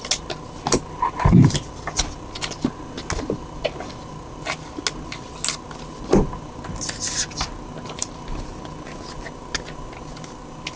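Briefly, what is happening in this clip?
Scattered light clicks and taps.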